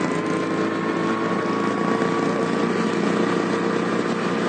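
Motorcycle engine running steadily while riding along the road, its pitch climbing slowly.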